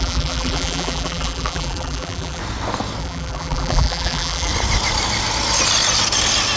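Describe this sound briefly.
Radio-controlled Tamiya Holiday Buggy driving on hard snow: its motor and gears whine, rising and falling as it speeds up and slows, over a hiss that swells and fades.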